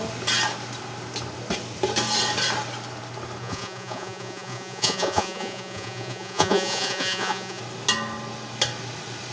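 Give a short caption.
Chopped tomatoes sizzling as they fry in hot oil with browned onions, while a metal slotted spatula stirs them, scraping and clicking against the metal pot again and again. A steady low hum runs underneath.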